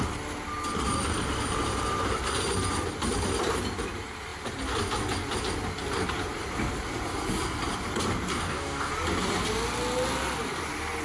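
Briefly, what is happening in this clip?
Garbage truck at work.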